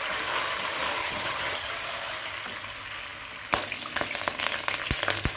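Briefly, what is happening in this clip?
Ginger-garlic paste, chopped green chillies and cumin seeds frying in oil in a kadai, a steady sizzle as they are stirred with a spatula.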